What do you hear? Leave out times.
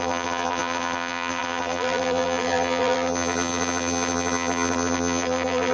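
Router in a router table running steadily with a roundover bit, rounding over the edges of a black walnut table leg.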